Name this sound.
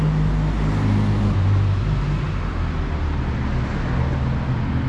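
traffic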